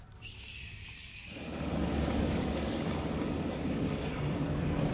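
Aircraft engine noise. A high whine comes in about half a second in, then from about a second and a half a steady, full engine noise builds and holds.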